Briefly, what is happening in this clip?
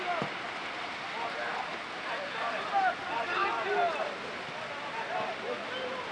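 Players' and coaches' shouts carry across a football pitch: short, scattered calls over a steady background hiss.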